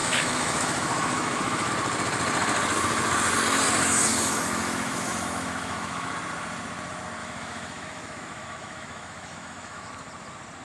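A passing motor vehicle with a small, high-revving engine, loudest about three and a half to four and a half seconds in and then fading away.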